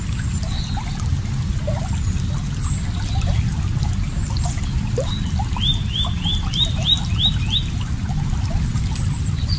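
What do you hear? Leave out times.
Steady running water of a stream.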